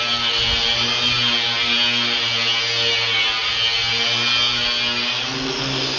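Angle grinder fitted with an abrasive disc, buffing the surface of a 4 mm steel plate clean: a steady motor hum with a high whine over it. It begins to wind down at the very end.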